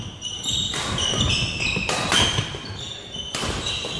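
Badminton rally on a wooden gym floor: court shoes squeaking in short high chirps as the players shift their feet, with three sharp racket strikes on the shuttlecock about a second and a third apart.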